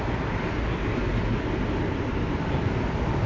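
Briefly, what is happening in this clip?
Steady outdoor background noise picked up by the nest camera's microphone.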